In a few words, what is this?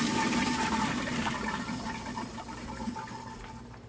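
toilet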